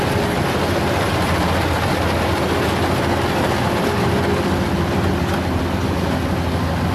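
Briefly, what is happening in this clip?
Kubota DC-105X rice combine harvester running steadily as it cuts and threshes rice, its engine and threshing drum giving a constant drone.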